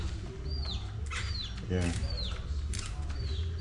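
A bird calling over and over, each call a short high note that falls in pitch, one or two a second, over a low steady hum.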